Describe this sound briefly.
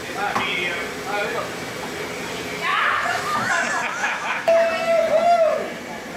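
Onlookers' voices shouting and whooping over indistinct chatter.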